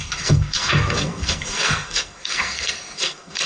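Irregular small metal clicks and scrapes as a bolt is fitted by hand into the cast casing of a Tofaş four-speed gearbox, with a few soft knocks.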